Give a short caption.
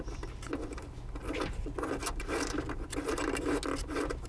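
Irregular small metallic clicks and clinks of hand work as a 10 mm bolt is threaded in by fingers at a seat belt retractor's mounting bracket, over a low steady hum.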